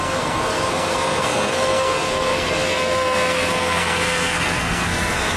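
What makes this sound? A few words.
jet engine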